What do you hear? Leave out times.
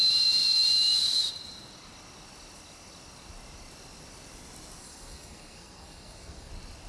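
A person whistling three long notes with long pauses between them.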